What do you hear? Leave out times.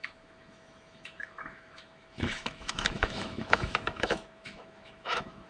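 Rustling and clicking handling noises, most likely the handheld camera being moved about.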